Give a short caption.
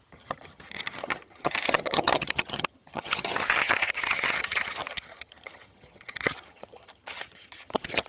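Handling noise right at a small onboard camera's microphone: grass brushing against it and fingers rubbing and knocking on the housing. It comes as irregular scraping and crackling in several loud spells, with sharp clicks and short quieter gaps.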